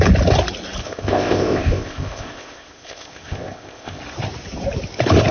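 Sea water sloshing against a wooden fishing boat's hull, with wind on the microphone, coming in uneven surges that are loudest just after the start and again near the end.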